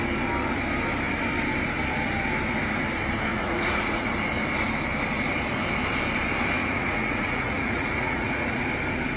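A fire engine's water cannon blasting a high-pressure jet of water: a loud, steady rushing roar with a high whine held over it.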